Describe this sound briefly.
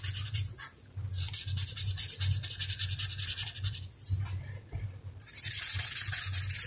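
Felt-tip marker scribbling rapidly back and forth on paper as an area is coloured in with hatching strokes, in three long spells of quick scratchy strokes with short pauses.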